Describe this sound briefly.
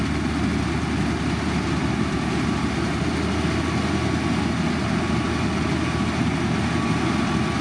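Diesel engine of heavy road-construction machinery running steadily.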